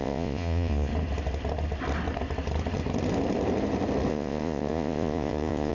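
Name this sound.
tractor engine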